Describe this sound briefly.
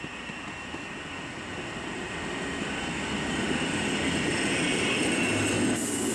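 Two coupled PKP EN57 electric multiple units pulling away and passing close by, with wheels running on the rails and the motors working.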